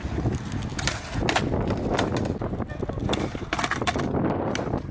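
Strong wind buffeting the microphone, with scattered sharp clacks of a skateboard's deck and wheels knocking on concrete flatground.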